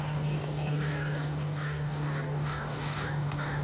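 Birds calling in a repeated series of short calls, about two a second, over a steady low hum, with a single click near the end.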